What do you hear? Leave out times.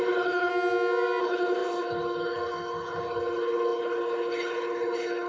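Several conch shells blown together in long held notes at different pitches, overlapping into a steady chord.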